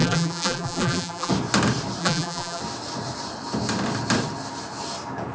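Whiteboard eraser rubbing across a whiteboard in repeated quick wiping strokes, wiping off marker writing.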